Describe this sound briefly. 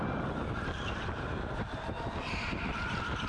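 OTL Storm electric go-kart's motor whining.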